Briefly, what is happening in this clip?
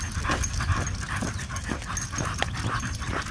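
Short-nosed dogs, a French bulldog and a white bulldog-type dog, panting as they walk, over a steady run of footsteps and small clicks on a paved path.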